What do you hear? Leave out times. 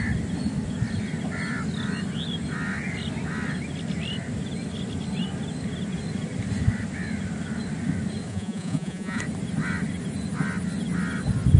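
Repeated short bird calls, crow-like, over a steady low outdoor rumble.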